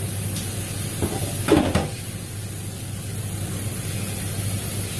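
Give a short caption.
Kitchen tap running steadily onto watercress in a stainless-steel colander and sink.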